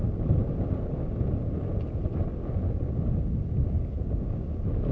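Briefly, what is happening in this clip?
Wind buffeting the microphone of a camera on a moving mountain bike: a steady, uneven low rumble.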